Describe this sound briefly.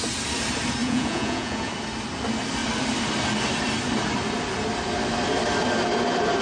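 Czech Railways class 471 CityElefant double-deck electric multiple unit passing close by, its wheels rolling on the rails with a steady ringing tone over the rumble.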